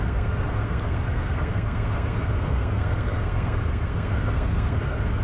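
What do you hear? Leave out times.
Tugboat's diesel engines running steadily with a loud, low drone while the propeller churns wash astern.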